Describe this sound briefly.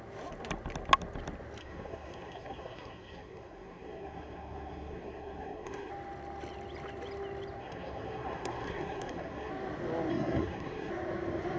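A distant motorboat engine drones steadily and grows gradually louder as it comes closer.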